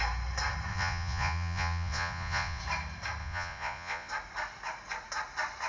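Dapol OO gauge GWR Mogul model's Zimo MX659 sound decoder playing a Manor class steam locomotive sound file through its small speakers. Evenly spaced exhaust chuffs quicken to about four a second as it runs, over a low rumble that fades about three and a half seconds in.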